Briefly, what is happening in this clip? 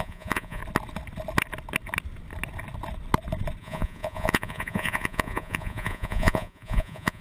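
Mountain bike rolling downhill, heard through a GoPro.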